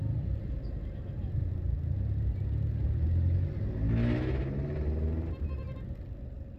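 Steady low rumble of idling street traffic heard from inside a car. About three and a half seconds in, a nearby vehicle engine revs up, its pitch rising for about a second and a half, then drops back.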